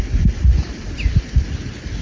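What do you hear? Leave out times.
A small flock of bluebirds calling.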